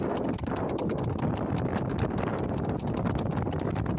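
Hooves of a Mangalarga horse striking asphalt in a fast esquipado, a smooth four-beat lateral gait: a rapid, even run of hoofbeats.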